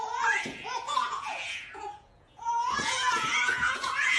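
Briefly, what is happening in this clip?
Babies belly-laughing and giggling in high-pitched bursts.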